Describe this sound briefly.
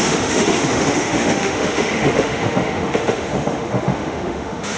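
EF64 electric locomotive hauling a long rake of unpowered 205-series commuter cars past on curved track: steady rumble of steel wheels on rail with clicks over rail joints and a few brief high squeals.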